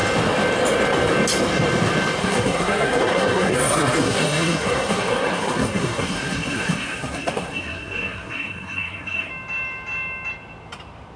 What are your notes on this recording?
Waiting for the train on a wednesday morning... Zoom H2N, 4 channels mode.